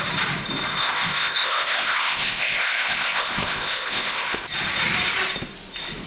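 A two-wheeled self-balancing robot's electric drive motors and gearing running as it balances and drives across a tiled floor: a steady mechanical whir with many small clicks, which dies down a little before the end.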